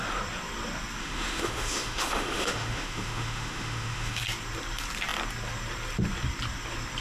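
Scattered sharp crackles of crispy deep-fried pork knuckle skin being torn apart by hand and chewed, with one dull thump about six seconds in, over a low steady hum.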